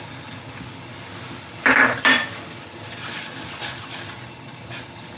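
Two sharp, ringing clinks of kitchenware against a small metal saucepan, about half a second apart near the middle, as curry roux blocks are tipped into the udon broth and stirred.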